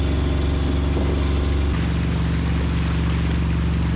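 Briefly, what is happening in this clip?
Engine of a small wooden fishing boat running steadily under way, a constant hum with water rushing along the hull.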